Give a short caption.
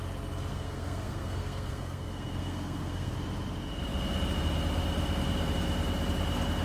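Heavy machinery engine running steadily on a sign-installation site.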